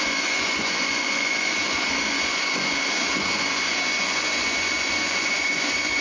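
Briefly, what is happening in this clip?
Electric hand mixer running steadily at speed, its beaters whipping egg whites into meringue as icing sugar is beaten in; a steady high motor whine sits over the whir.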